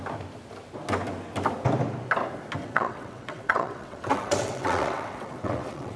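Leonhart foosball table in play: a rally of irregular sharp knocks and clacks as the ball is struck by the players' figures and the rods are slammed, about a dozen hits.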